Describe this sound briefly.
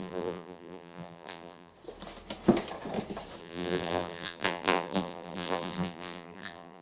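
Paper and cardboard packaging being handled: a leaflet rustling and a cardboard box and its packing moved about, with scattered taps and knocks.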